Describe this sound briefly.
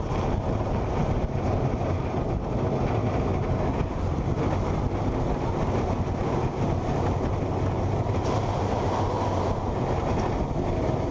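Millennium Force, an Intamin steel giga coaster, running at speed, recorded from a rider's seat: a loud, steady rumble of the train's wheels on the steel track mixed with rushing wind.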